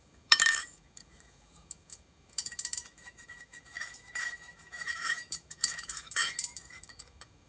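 Small tin pail clinking as it is swung round in a circle on its wire handle and string. One sharp clink comes about half a second in, then a run of clinks over a steady metallic ring for several seconds.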